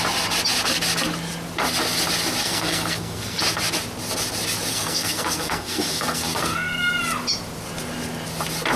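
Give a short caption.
A cloth shop rag, damp with carburetor cleaner, is rubbed and buffed in short scrubbing strokes over a cloudy plastic headlight lens, polishing the oxidized plastic smooth.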